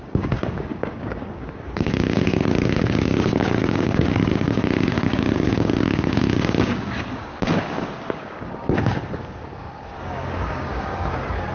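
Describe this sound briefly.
Fireworks display: aerial shells going off in a string of sharp bangs and crackle.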